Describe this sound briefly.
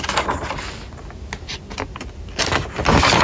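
Pages of a paperback textbook being turned.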